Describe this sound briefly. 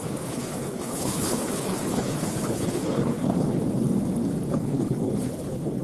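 Wind buffeting the microphone at the seashore: an even, low rushing noise that swells and eases, with no distinct engine or other sound standing out.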